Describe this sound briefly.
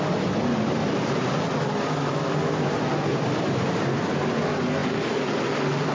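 Several dirt-track race car engines running together at racing speed, a loud steady drone of overlapping engine notes that rise and fall as the cars go round.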